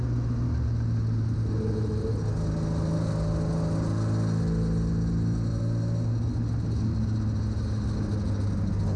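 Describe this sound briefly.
MGB GTS engine running hard as the car is driven at speed.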